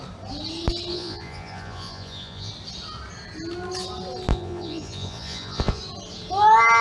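Two domestic cats in a standoff, giving three low, drawn-out yowls that rise and fall in pitch. The last and loudest comes about six and a half seconds in. A few sharp clicks fall between the yowls.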